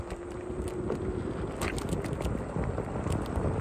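Low rumble of wind buffeting the microphone and tyres rolling over rough, gravelly asphalt while riding a Ninebot electric scooter. A faint steady hum fades out about one and a half seconds in, and a few light ticks come near the middle.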